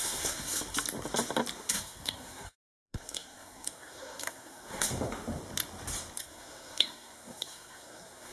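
Two small dogs play-fighting: mouthing and biting at each other, with scuffling and sharp clicks. The sound drops out completely for a moment about two and a half seconds in.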